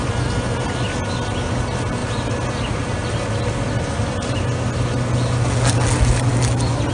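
Bees buzzing around flowers: a steady low hum that grows louder about four and a half seconds in.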